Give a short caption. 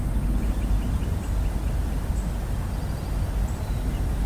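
Steady low outdoor rumble.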